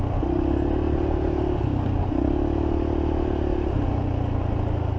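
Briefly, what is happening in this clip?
Quad (ATV) engine running under way on a trail.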